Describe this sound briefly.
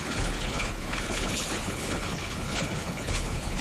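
A room shaking in an earthquake.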